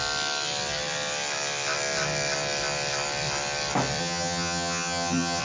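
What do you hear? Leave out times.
Electric dog grooming clippers running with a steady hum as they cut through a dog's long coat.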